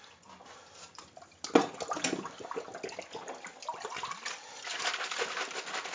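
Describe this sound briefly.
A bottle brush scrubbing inside a plastic humidifier water tank held under water in a sink, with water sloshing and splashing.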